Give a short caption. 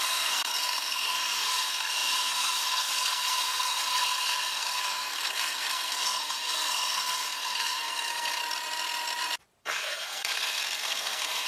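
Power Kraft 10-inch radial arm saw running at full speed with a steady high whine.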